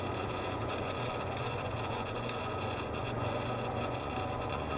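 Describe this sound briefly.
Engine of an off-road vehicle running steadily as it drives along a dirt track, with a constant, even note.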